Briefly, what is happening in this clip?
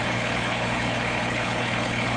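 Compact tractor's engine running steadily at constant speed while its front loader holds a heavy load aloft.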